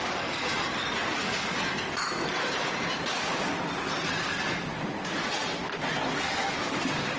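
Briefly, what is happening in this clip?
Steady running noise of a conveyor-type commercial dishwasher and its tray conveyor, with frequent clatter of plastic trays, bowls and dishes as they are scraped and loaded.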